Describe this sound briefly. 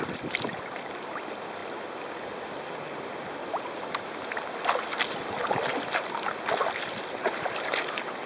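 Wooden sailing kayak under way: water rushing and slapping along the hull in frequent small splashes, with wind buffeting the microphone.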